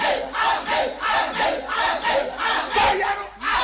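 Loud, fervent shouted prayer: a man's voice crying out in quick, rhythmic bursts, about two or three a second.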